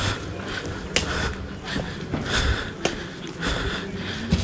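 A person breathing hard, in repeated puffs about once a second, from the exertion of walking up a steep lane. A few sharp taps are heard along with it.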